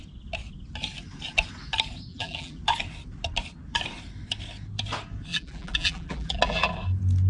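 A kitchen utensil scraping and tapping against a mixing bowl as thick brownie batter is scraped out into a small cast-iron pan: a quick, irregular run of short scrapes and clicks. A low steady hum comes in near the end.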